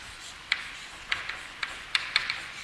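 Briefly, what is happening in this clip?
Chalk writing on a chalkboard.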